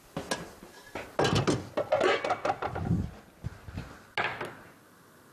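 Cookware being handled: a run of clanks and knocks of pots, a lid and a frying pan packed together in the middle, with a few single clicks before and after.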